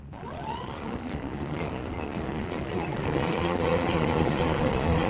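Battery-powered ride-on toy jeep running over grass: a steady electric-motor whine with the plastic wheels rumbling underneath. It gets going about half a second in and grows louder.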